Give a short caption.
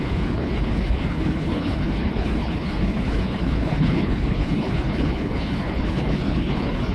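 Distant jet airliner engines on the takeoff roll, a steady low rumble that holds at an even level.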